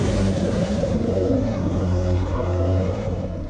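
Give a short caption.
The twin turboprop engines and propellers of a Britten-Norman BN-2T Turbine Islander, passing low overhead.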